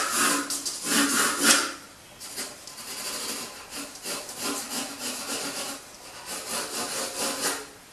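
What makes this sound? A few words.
pencil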